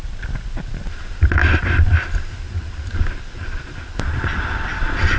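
Skis swishing through deep powder snow, with a sharp swish about one and a half seconds in and a longer one near the end, over a low wind rumble on the microphone.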